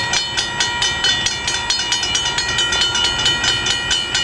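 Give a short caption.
Railroad grade-crossing bell ringing rapidly and steadily.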